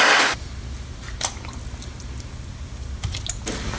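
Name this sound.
water splash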